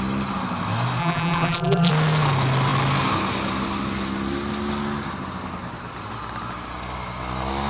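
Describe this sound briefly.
Small two-stroke snowmobile engine running steadily at idle.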